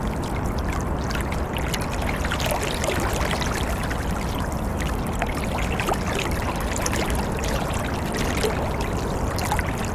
Kaunas, Lithuania - Frozen river shore
Recording of a river flowing past a melting frozen ice ridge. Small pieces of ice are floating by and sometimes bumping into the melted edge. Cityscape and birds are also heard in the distance. Recorded with ZOOM H5.
Kauno miesto savivaldybė, Kauno apskritis, Lietuva, 23 February 2021, ~17:00